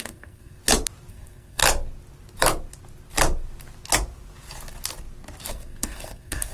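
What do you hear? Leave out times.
Hands squeezing and kneading clear slime mixed with eyeshadow, giving a string of sharp wet pops and clicks.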